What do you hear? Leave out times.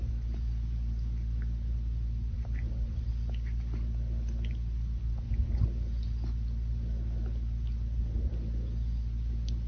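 A tabby cat licking his fur while grooming: faint, repeated licking sounds over a steady low hum.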